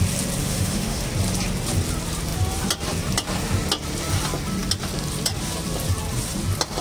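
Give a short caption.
Chicken and noodles sizzling in a steel wok while a metal ladle scrapes and stirs them.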